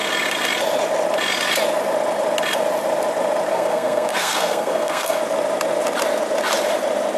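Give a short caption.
Small electric gear motors of a toy radio-controlled excavator whining steadily as it swings its boom and crawls on its tracks, with clicks and rattles from the plastic tracks and parts.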